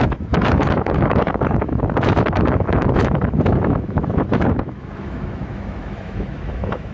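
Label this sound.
wind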